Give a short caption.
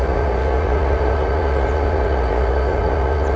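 Norfolk Southern diesel locomotives idling at the head of a standing freight train, a steady hum of several tones over a low throb.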